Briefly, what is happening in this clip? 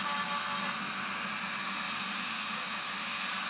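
Dremel 3000 rotary tool running at high speed, its carving bit grinding into the bone of a human skull: a steady, high-pitched whine.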